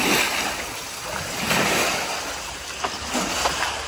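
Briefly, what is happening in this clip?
Small lake waves washing against a pebbly shore in uneven swells, with wind rumbling on the microphone.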